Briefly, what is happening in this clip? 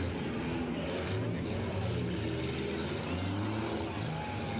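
Several demolition derby cars' engines running hard at once in a loud, overlapping din.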